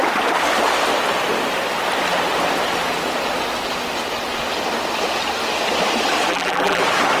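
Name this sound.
waves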